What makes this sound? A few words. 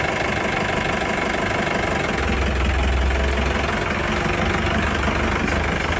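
SUV engine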